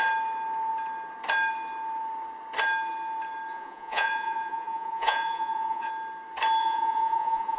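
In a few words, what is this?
crossing bell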